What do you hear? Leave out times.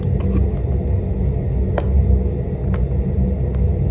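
Crinkling and sharp clicks of a plastic eyeliner package being pulled open by hand and with the teeth, over a steady low rumble.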